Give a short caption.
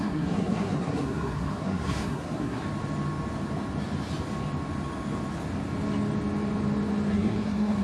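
Göteborgs Spårvägar M31 tram running, heard from inside the car: a steady rumble of wheels on rail, with a low motor hum that swells in three stretches and a few short clicks.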